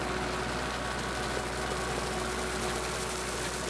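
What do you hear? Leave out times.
Kubota compact tractor's diesel engine running steadily while driving with a loaded front-end bucket of crushed rock, with a steady hum over the engine note.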